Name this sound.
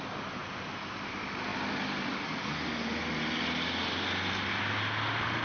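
fire engine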